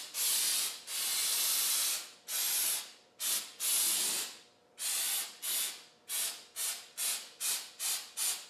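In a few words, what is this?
aerosol spray can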